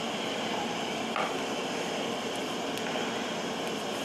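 Steady low hiss from a gas burner heating gravy in a cast-iron skillet, with one sharp click about one and a half seconds in.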